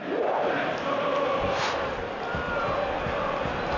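Football stadium crowd noise fading in, with a sharp knock a little under two seconds in.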